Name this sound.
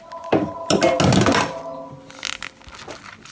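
plastic bag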